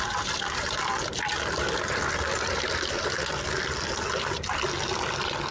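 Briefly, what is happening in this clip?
Water pouring in a steady stream from a plastic jug into a metal bowl, splashing and filling.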